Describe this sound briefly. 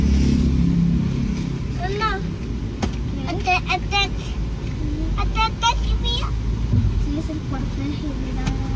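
Inside a moving car: a steady low rumble of engine and road noise, with quiet voices talking on and off in the cabin.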